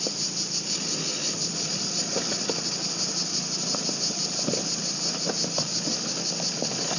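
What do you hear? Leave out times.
A steady, high, fast-pulsing chorus of cicadas in sunny pine scrub.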